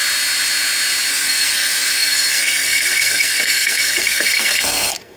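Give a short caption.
Hand-held power drill spinning an 8 mm bit through a carbon-fibre hydrofoil mast with only light pressure.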